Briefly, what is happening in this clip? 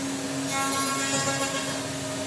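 A CNC router's Jianken 3.2 kW spindle running at a steady pitch while its cutter surfaces a wood slab, with the dense hiss of wood chips being cut.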